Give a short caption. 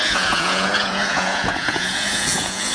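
A Tofaş sedan doing donuts.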